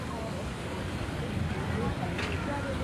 Alexanderplatz, Berlin, Germany - Construction works, a tour guide, a man playing percussions, trams.
A sunny day in September.
Tascam DR-05 and Soundman OKM1.
2 September, 14:00